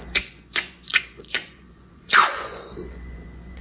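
A slow run of sharp, evenly spaced clicks, about two and a half a second, like a catapult being cranked taut. They are followed about two and a half seconds in by one louder release sound with a short hissing tail, the loudest moment.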